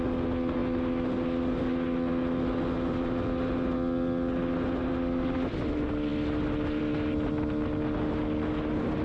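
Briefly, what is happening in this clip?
Honda CG 160 single-cylinder engine running hard at highway speed under a steady rush of wind and road noise.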